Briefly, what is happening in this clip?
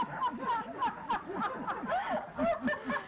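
Several women laughing together, a run of quick repeated ha-ha pulses with voices overlapping.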